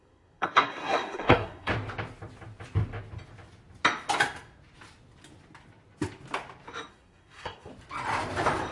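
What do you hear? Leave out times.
Pots, pans and utensils clattering and scraping at a stove, in irregular knocks with a few longer stretches of busier clatter.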